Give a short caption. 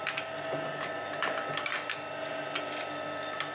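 Filamaker twin-shaft shredder running with a steady motor and gearbox whine, its cutter discs tearing through toilet paper rolls.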